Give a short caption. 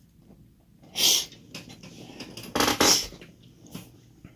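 Lock picks and small metal tools being handled and set down on a workbench: a few light clicks.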